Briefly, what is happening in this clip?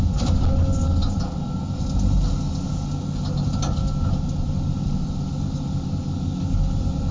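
A 35-ton excavator heard from inside its cab.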